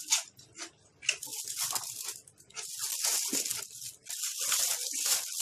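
Chewing a crunchy raw vegetable close to the microphone: a run of crackly bites and wet mouth clicks.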